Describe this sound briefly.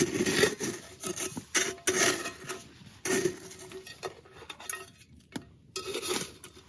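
Snow being scraped and scooped up with a metal pan, crunching and rasping in irregular bursts with short pauses.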